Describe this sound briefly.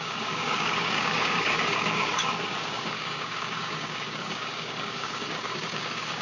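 Food processor motor running steadily.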